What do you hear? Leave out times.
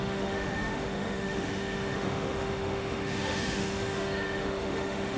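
Spinner U-620 five-axis CNC machining centre milling a metal impeller: steady spindle whine, one high and one low tone held over a hiss.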